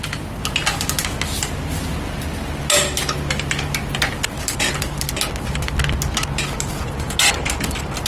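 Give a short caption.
Torque wrench ratcheting in short runs of clicks, with metallic clinks of the socket on the bolts, as the exhaust manifold bolts of a 7.3 IDI diesel are tightened to 35 foot-pounds.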